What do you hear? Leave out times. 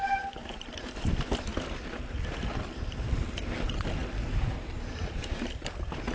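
Mountain bike rolling down a rocky trail: a steady low rumble of tyres and wind on the microphone, sharp knocks as the bike goes over rocks, and short squeals from the BB7 mechanical disc brakes in a few bursts as the rider brakes.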